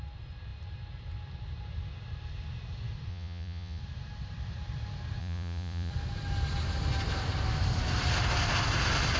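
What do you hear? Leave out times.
Airliner flying past at close range.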